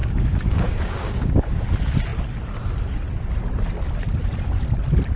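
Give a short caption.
Wind buffeting the camera's microphone over choppy sea, a steady low rumble, with sea water hissing and splashing against the sit-inside kayak's bow and the paddle blade as it strokes.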